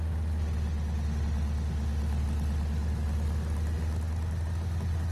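Engine on a test stand running at a steady idle, a loud, even hum.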